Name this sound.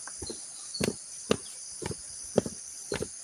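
rooster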